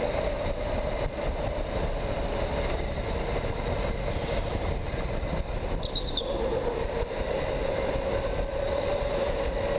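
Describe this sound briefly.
Electric go-kart motor whining steadily while it drives, its pitch dipping and rising with speed, over a heavy rumble of tyres on concrete and wind on the onboard camera.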